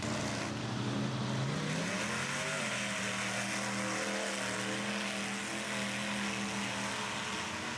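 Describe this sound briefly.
Lifted mud truck's engine held at high revs while driving through a mud pit.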